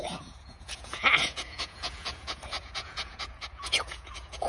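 Young Staffordshire bull terrier panting quickly, several short breaths a second, with a louder short sound about a second in.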